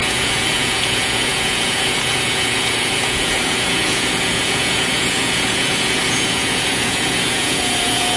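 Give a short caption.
Okuma 2SP-150HM CNC turning center running with its spindle turning: a steady machine hum and whine.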